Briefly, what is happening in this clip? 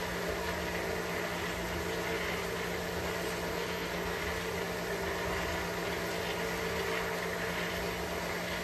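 A steady machine hum with a constant pitch, unchanging throughout.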